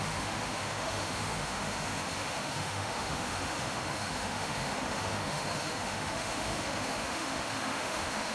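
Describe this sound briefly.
Twin-engine turboprop floatplane, a de Havilland Canada Twin Otter, running steadily on the water, with a faint high whine over the engine noise.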